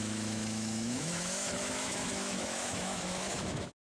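Car engine running hard at highway speed under heavy wind rush. The engine note steps up in pitch a little over a second in and wavers after that. The sound cuts off abruptly just before the end.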